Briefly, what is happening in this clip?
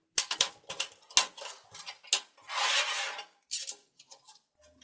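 Plastic guitar pick scraping and prying along the edge of a ThinkPad X230T laptop's plastic trim piece: irregular clicks, taps and short scrapes of plastic on plastic, with pauses between them.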